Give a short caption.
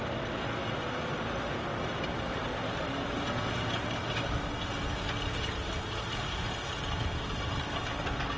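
Claas tractor's diesel engine running steadily under load as it pulls a Lemken Solitair 12 seed drill through the soil.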